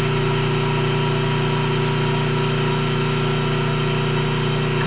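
Hardinge HC chucker turret lathe running, a steady even hum with no cutting.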